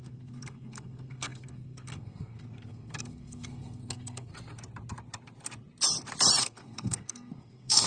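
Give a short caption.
Metal hand tools clicking and clinking on the threaded rod and nut of a homemade wheel hub puller as it is tightened to press the hub out.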